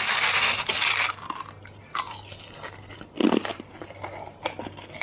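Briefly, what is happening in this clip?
A person biting and chewing mouthfuls of hard crushed clear ice: a rapid run of sharp cracks and crunches.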